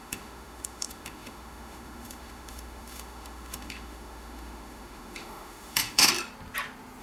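Light clicks and taps of steel tweezers on a smartphone's internal parts as small components are lifted from the camera area, with a few sharper clicks about six seconds in, over a faint steady hum.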